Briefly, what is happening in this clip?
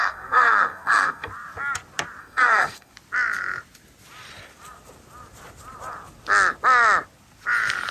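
Birds calling over and over in short, harsh calls. A few light clicks and knocks come from a folding camp table being packed up.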